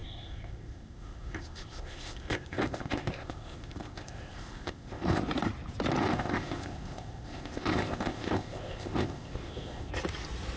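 Cardboard action-figure boxes being handled and shuffled by hand: scattered knocks, scrapes and rustles of packaging in clusters, loudest about five and a half seconds in.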